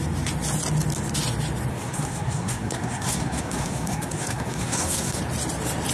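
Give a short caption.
Cardstock parts of a Foldscope paper microscope being slid and folded together by hand: scattered paper rustles and light clicks, over a steady low background rumble.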